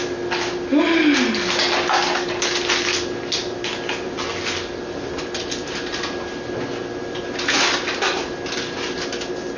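Hands handling a paper packet and small kitchen items: rustling with light clicks and knocks, and a louder rustle near the end. A short sound falls in pitch about half a second in, and a steady low hum runs underneath.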